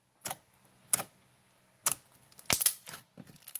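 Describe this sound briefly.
Thick slime being stretched and squeezed by hand, giving sharp clicking and popping sounds in irregular clusters.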